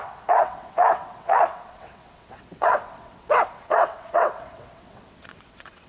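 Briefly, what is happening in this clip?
Hunting dog barking up a tree at a treed squirrel.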